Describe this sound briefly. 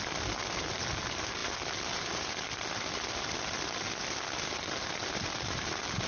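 Rain falling steadily on a tent's fabric, heard from inside the tent.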